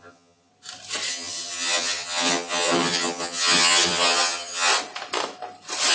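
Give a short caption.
Pieces of XPS foam (Depron) handled and pressed together by hand, foam rubbing and scraping against foam in irregular strokes with small clicks, broken by brief silent gaps.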